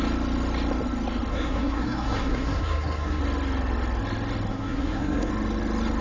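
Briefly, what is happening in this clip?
ATV engine running steadily while the quad rolls down a steep, rocky dirt trail, with a few short knocks from the machine going over rocks.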